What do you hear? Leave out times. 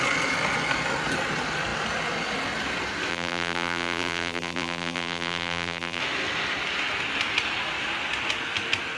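Steady steam railway sound of a locomotive standing, a continuous hissing and mechanical noise with no clear beat.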